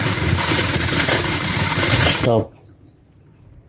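Robot car's two DC gear motors running the wheels with a steady whirr and a fast, fine clatter, then cutting off abruptly a little under three seconds in as the wheels stop on a changed hand-gesture command.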